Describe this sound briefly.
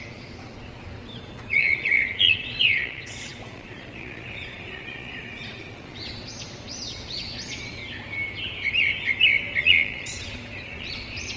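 Birds chirping and twittering in repeated bursts, with fast rattling trills, over a faint steady hum.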